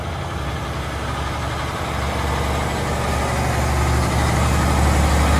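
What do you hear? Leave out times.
Semi trucks sounding train-style multi-chime air horns.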